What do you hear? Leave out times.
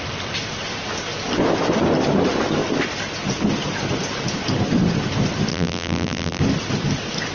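Steady rain falling on the campsite and the tent fly.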